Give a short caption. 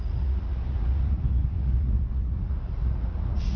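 Hitachi diesel-electric locomotive running with a steady low engine rumble as it draws a passenger train slowly forward.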